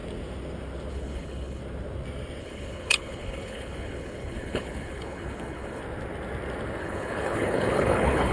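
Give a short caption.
Wind rushing over the microphone and road rumble from a mountain bike ridden along a paved road shoulder.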